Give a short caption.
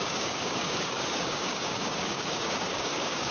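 Heavy rain falling steadily, a dense even hiss of drops.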